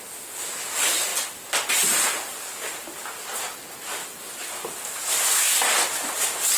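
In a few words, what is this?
rustling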